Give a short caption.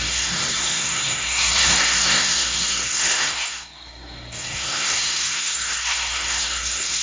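Bench grinder grinding the sharp edges and burrs off a galvanized steel plate: a steady hiss of steel against the abrasive wheel over the grinder motor's hum.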